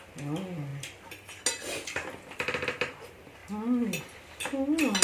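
Steel knife and fork clinking and scraping on a china plate as meat in gravy is cut, in a string of short separate strokes. Short bits of voice come in between.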